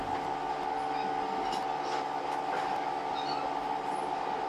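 A steady hum of several held tones that starts abruptly and does not change, with a few faint ticks over it.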